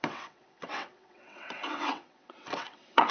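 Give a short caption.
Chef's knife chopping fresh cilantro on a wooden cutting board.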